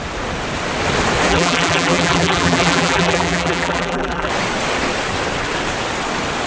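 A steady rushing noise, like surf or wind, with no pitch or rhythm. It swells about one and a half seconds in, then eases to an even hiss.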